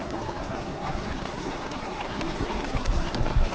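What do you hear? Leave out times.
Maggi noodle soup boiling in a small aluminium pot over a solid fuel-tablet camping stove: a steady hiss with fine crackle.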